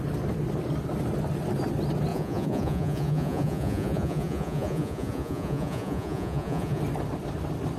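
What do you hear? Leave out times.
A vehicle's engine running steadily with a low road rumble while driving.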